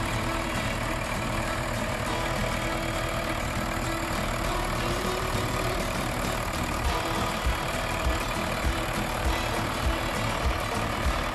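An engine running steadily. From about halfway through, regular low thumps come in, a little under two a second.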